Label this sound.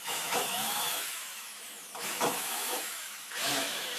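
power tool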